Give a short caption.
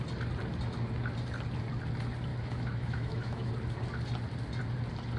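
Steady rain falling, with scattered drips and trickling water, over a steady low hum.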